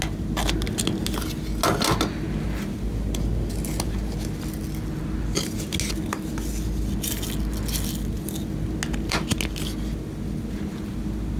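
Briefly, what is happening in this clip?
Hands handling small plastic toy-shaped containers and scattering sprinkles and glitter onto slime in a clear plastic box: scattered rustling, scraping and clicking.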